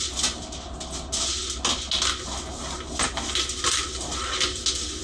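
Kitchen clatter: dishes and utensils knocking and clinking as they are handled on a countertop, a string of short irregular clicks and knocks.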